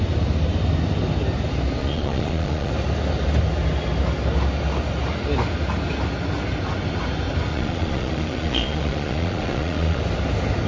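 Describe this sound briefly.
Steady low rumble of passing street traffic.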